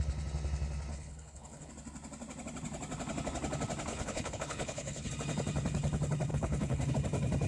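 Bell 47 helicopter coming in to land, its two-blade main rotor beating in a fast, even rhythm over the engine, growing louder as it approaches and descends.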